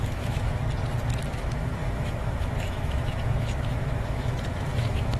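Footsteps crunching over a beach littered with shells and dried seagrass wrack, heard as many small, scattered clicks and ticks, over a steady low rumble.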